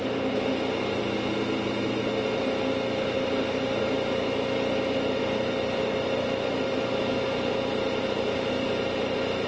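Landis universal cylindrical grinder running with its grinding wheel spinning: a steady machine hum with several constant tones.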